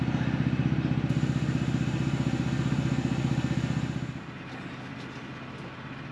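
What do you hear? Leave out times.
An air compressor running with a steady hum and a held whine, airing up a flat tractor tire.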